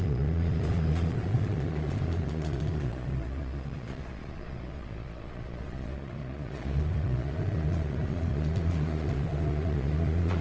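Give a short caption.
Cabin noise of SF Muni bus 8753 on the move: engine and drivetrain running with a low rumble and a faint whine that rises and falls in pitch as the bus speeds up and slows.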